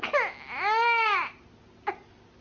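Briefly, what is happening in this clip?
Newborn baby crying in a run of high wails.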